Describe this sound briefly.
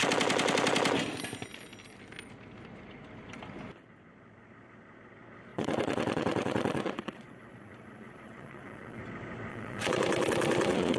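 Vehicle-mounted M240 machine gun firing four bursts of automatic fire.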